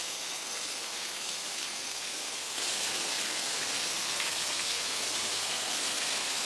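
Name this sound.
hiss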